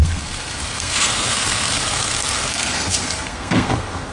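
Stir-fried noodles sizzling in a hot pan with a steady hiss. There are a couple of heavy knocks right at the start and another clatter about three and a half seconds in.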